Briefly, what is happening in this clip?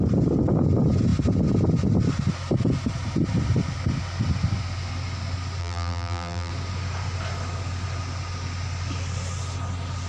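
Small clip-on electric cab fan running with a steady hum and whirr.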